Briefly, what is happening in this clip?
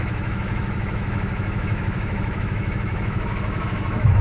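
Small engine of a track ride car idling steadily.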